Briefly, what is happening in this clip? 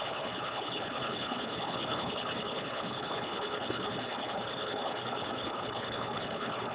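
Kearney & Trecker milling machine running a carbide-insert face mill through a light 10-thousandths pass on a cast iron straight edge at about 246 RPM. It makes a steady running and cutting sound.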